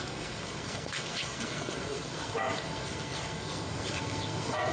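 Two short animal calls over a steady background, one about halfway through and one near the end, with faint high chirps of small birds and a couple of light clicks just after a second in.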